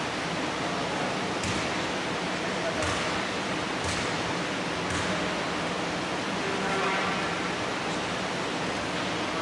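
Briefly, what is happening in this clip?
Basketball hall during a free-throw stoppage: a basketball bouncing a few separate times on the hardwood court, with short high sneaker squeaks, over a steady hall hum and voices.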